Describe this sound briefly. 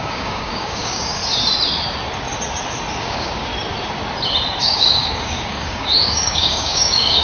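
Small songbirds calling in woodland: short, high chirps and thin twittering calls in scattered clusters, over a steady faint background hiss.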